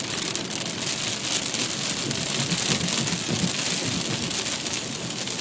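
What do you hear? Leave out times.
Rain hitting a moving car's windshield and roof: a steady hiss dotted with fine drop ticks, over the hiss of tyres on the wet road.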